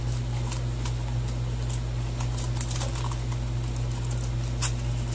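Scattered light clicks and ticks of a small plastic bottle of citric acid crystals being handled and tipped, over a steady low hum.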